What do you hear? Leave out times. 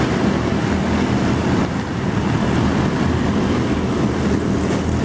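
Engines of a pack of small arena stock cars running together on an indoor track, a loud, steady, mixed drone.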